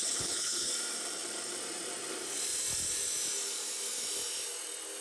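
Hitachi abrasive chop saw cutting through steel bar: the cut-off wheel grinding into the metal with a steady, high-pitched screech that swells about three seconds in.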